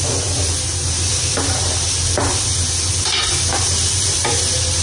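Tofu frying in a hot pan with a steady sizzle, while a spatula knocks and scrapes against the pan about five times as it is stirred.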